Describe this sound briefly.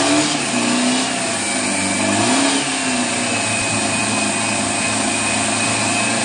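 Drag-racing pickup truck doing a burnout: the engine is held at high revs with the rear tyre spinning in place. The engine note wavers a little up and down over a constant loud hiss.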